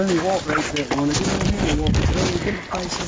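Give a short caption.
Coonhounds whining and yelping in wavering, high-pitched calls as they are cast out on the hunt.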